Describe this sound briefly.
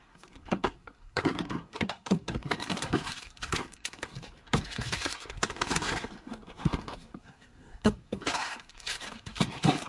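Metal hand tools such as hammers, screwdrivers, levers and chisels clanking and clattering as they are handled and shifted about in a storage compartment, with irregular knocks and thunks.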